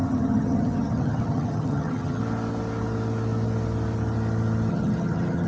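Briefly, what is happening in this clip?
Distant engine drone.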